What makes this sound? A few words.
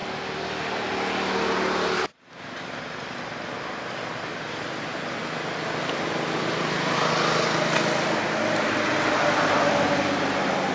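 ambient noise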